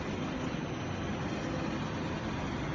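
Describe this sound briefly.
Stainless-steel 3D swing mixer running, its drum swinging and tumbling, with a steady mechanical running noise and low hum.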